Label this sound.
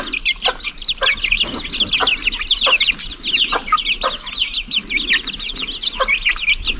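chick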